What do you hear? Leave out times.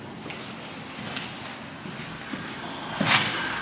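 Movement noise of a chainmail-and-armour costume as the wearer moves and gestures, with a few short louder noises.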